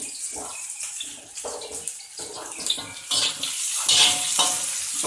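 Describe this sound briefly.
Sliced shallots, ginger and green chillies sizzling in hot oil in a steel wok, with a metal spatula scraping and clanking against the wok as they are stirred.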